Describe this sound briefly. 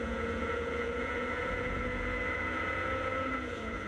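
Triumph Dolomite Sprint's slant-four engine at racing speed, heard from inside the cabin.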